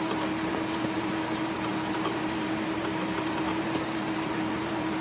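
A steady hum with one constant tone over an even hiss, unchanging throughout, with no separate knocks or calls standing out.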